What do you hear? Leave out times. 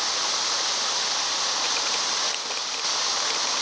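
Steady rushing hiss of outdoor background noise.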